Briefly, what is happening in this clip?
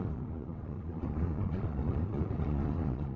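Steady road noise inside a car driving fast on a highway: a constant low engine and tyre drone with wind rushing in through the open side windows.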